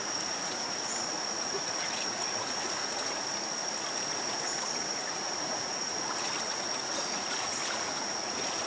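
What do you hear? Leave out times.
Stream water rushing over shallow riffles.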